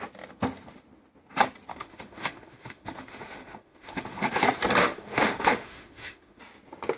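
A cardboard box being opened by hand and yellow plastic brush-cutter guard parts pulled out: irregular scrapes, cardboard flap rustles and plastic clatter, busiest about four and a half to five and a half seconds in.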